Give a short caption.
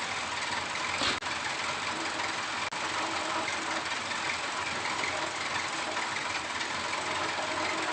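Toyota Kijang's engine idling with a steady, even hum.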